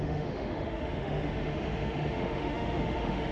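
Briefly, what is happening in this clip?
Rodalies electric commuter train running into an underground station platform and passing close by, its rumble growing louder as it comes alongside.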